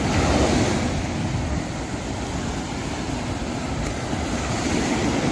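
Ocean surf breaking and washing up a sandy beach, the sea running choppy, with wind buffeting the microphone.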